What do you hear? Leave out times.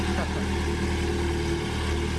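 Ferrari 430 Scuderia's 4.3-litre naturally aspirated V8 idling steadily through its Capristo exhaust inside an underground car park: a loud, deep, even rumble that makes the floor vibrate.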